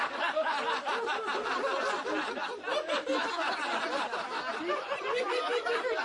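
Audience laughing and chattering in a crowd, many voices at once.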